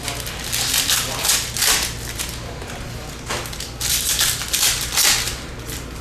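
Foil trading-card pack wrapper crinkling and cards being handled, a string of short, crackly rustles and clicks.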